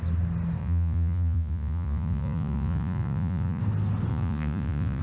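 Car engine and road noise, a steady low rumble, heard from inside a moving car.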